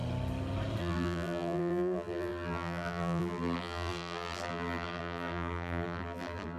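Sports cars accelerating hard away, the engine note climbing in pitch again and again as they shift up through the gears, peaking about four seconds in and then fading as they pull away.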